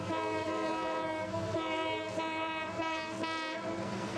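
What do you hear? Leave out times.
Norfolk Southern diesel helper locomotives passing, their engines droning low.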